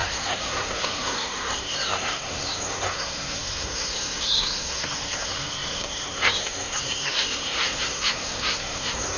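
Tropical forest ambience: a steady hiss of insects, with many short falling chirps calling throughout. Over it come scattered scratching and rustling in leaf litter and rotten wood as a coati roots and digs, most of it about six and a half to eight and a half seconds in.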